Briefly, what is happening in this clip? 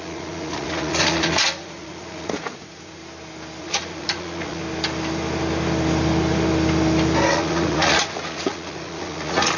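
Bobcat mini excavator's diesel engine running with a steady hydraulic whine, growing louder as the arm works under load.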